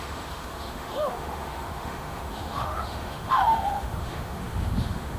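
Birds calling: a few short, curved calls, the loudest about three and a half seconds in, over many faint high chirps and a steady low rumble.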